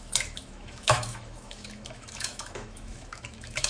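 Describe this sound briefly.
Hands squeezing and pressing slime, giving wet squelches with sticky clicks and pops.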